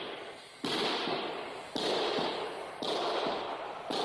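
Hammer blows struck about once a second, five in a row. Each is a sharp knock followed by a long echo dying away, as when grommets are hammered into a tarp.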